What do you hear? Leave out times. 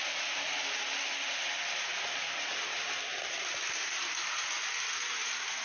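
Model railway train, a Seibu 9000 series model, running on its track.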